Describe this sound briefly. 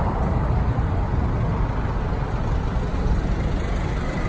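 Street traffic noise.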